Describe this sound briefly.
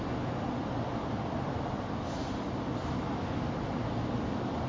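Steady low rumbling background noise.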